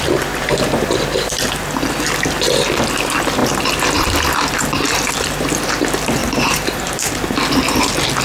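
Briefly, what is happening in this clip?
Two people eating whole roast chickens with their hands: fast chewing and mouth noises mixed with meat being pulled from the bone, heard as many short, irregular clicks throughout.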